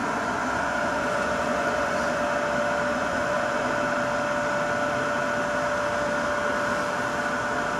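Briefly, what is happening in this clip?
Leister Hotwind System hot-air blower running steadily, heating up at 24% power: the rush of its fan with a steady whine over it.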